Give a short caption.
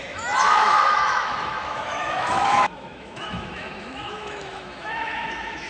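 Players shouting calls to each other in a large, echoing sports hall, over footsteps on the hardwood court.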